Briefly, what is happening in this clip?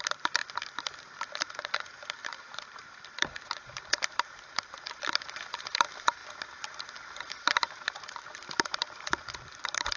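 Heavy rain, with raindrops striking the camera up close: an irregular patter of sharp taps over a steady hiss.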